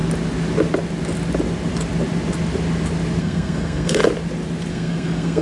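Hand snips cutting through a thin plastic underbody panel: a few sharp snips, the loudest about three and a half seconds in, over a steady low hum.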